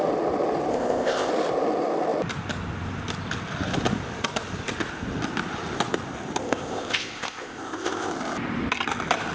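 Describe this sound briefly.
Skateboard wheels rolling over an asphalt street: a steady gritty roll broken by a few sharp clicks.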